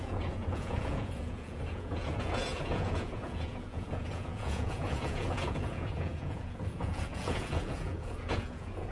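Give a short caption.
Narrow-gauge field railway train running along the track: the wheels clatter irregularly over the rails and joints over the steady drone of the small locomotive's engine.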